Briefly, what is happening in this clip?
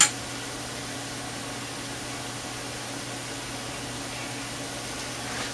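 Steady low hum of a running desktop computer.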